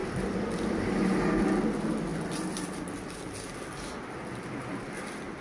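Clear plastic packaging crinkling and rustling as a small accessory is pulled out of its bag by hand, the sharpest crackles about two to three and a half seconds in, over a low steady rumble.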